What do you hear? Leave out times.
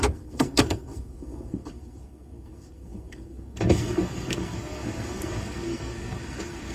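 A vehicle's power window running, heard from inside the cab.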